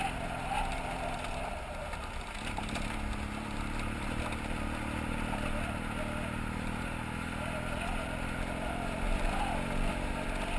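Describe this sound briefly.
BMW F800GS parallel-twin engine running steadily under way on a gravel road, mixed with wind and road noise. The engine note wavers up and down with the throttle.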